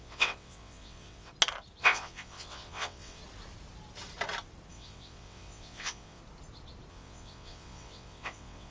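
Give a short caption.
Small hard orgonite pieces, resin with metal shavings cast in aluminium bottle caps, clicking and clinking as they are handled and set down in a metal tray, in sharp separate taps.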